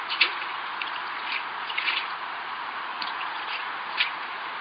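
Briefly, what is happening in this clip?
Small water drips and light splashes from a dipper being worked in a pond, heard as scattered quick ticks over a faint steady hiss.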